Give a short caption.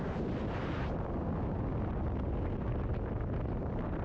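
Pickup truck driving. A steady low road rumble is heard from inside the cab.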